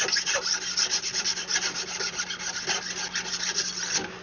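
Hand file rasping across a split-bamboo rod strip held in a wooden filing block, in quick short strokes with a brief pause near the end: dressing down the bump at a node so it lies flush.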